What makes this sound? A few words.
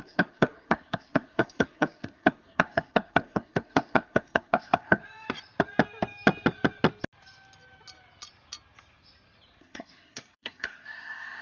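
knife chopping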